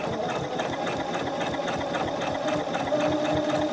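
Janome Memory Craft 5900 QC computerised sewing machine stitching at speed: a quick, even patter of needle strokes, with a steady motor hum coming in about two-thirds of the way through. The machine is now forming stitches properly after being re-threaded.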